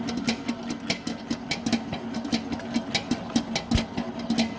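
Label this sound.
stand mixer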